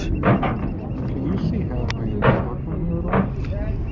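Indistinct talking, with a single sharp click about two seconds in.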